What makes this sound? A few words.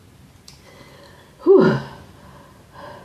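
sigh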